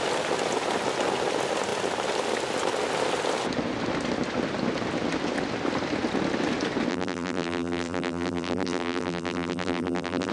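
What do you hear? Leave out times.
Steady rain falling, a dense hiss of drops spattering on surfaces.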